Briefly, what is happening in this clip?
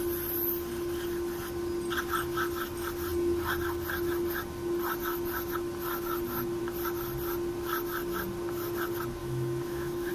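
Drawing strokes on paper.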